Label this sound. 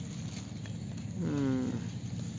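animal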